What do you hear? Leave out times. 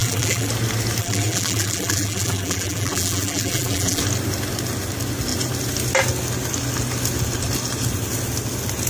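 Food sizzling softly in a small pan on a portable gas stove.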